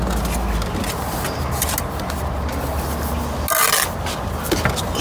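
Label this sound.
trowel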